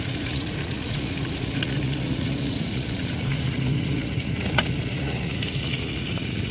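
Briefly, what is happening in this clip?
Battered fish frying in a pan of hot oil on a portable camp stove, sizzling steadily.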